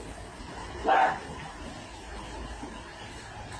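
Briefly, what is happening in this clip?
A dog barking.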